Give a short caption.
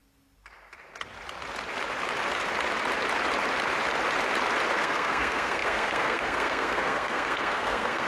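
The last piano note dies away.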